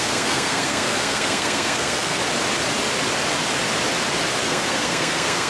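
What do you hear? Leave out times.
Waterfall pouring into a rocky plunge pool: a loud, steady rush of falling water.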